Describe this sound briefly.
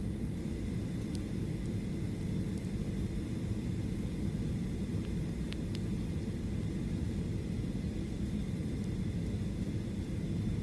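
Steady cabin noise inside a Boeing 737-800 descending on approach: a low drone of its CFM56 turbofan engines and rushing airflow, with a thin, steady high whine.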